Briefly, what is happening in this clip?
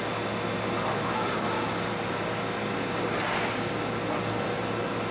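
2005 Mazak Integrex 400-III ST CNC turning center machining a part under flood coolant: a steady mechanical whir with a faint constant hum and the hiss of coolant spray.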